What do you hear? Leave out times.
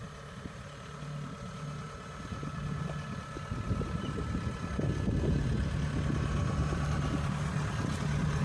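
A two-wheel walking tractor's single-cylinder diesel engine runs under load with a fast, even pulse as it drags a disc plough through paddy mud.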